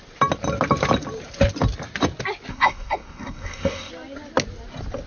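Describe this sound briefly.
Flat stones knocking and clinking against one another as they are set by hand into a dry-stacked stone wall.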